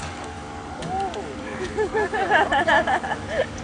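Steady hum of the bowfishing boat's motor, with two sharp clicks just after the start and indistinct voices talking over it from about a second in.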